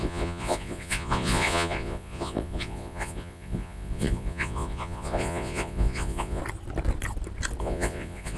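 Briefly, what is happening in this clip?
Close-up chewing and biting of food.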